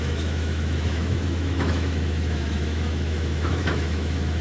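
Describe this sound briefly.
Remote-control toy excavator working.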